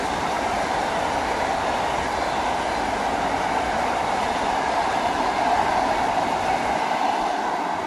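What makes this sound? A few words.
electric train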